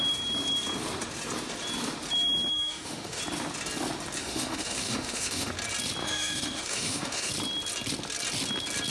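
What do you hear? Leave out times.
Cap loader running: a steady clatter of plastic bottle caps rattling through its stainless-steel hopper and elevator chute.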